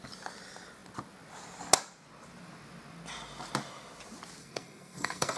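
Paper-crafting tools being handled on a tabletop: a few light knocks and clicks as things are picked up and set down, the sharpest about one and a half seconds in.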